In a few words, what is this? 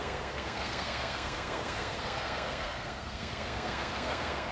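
waves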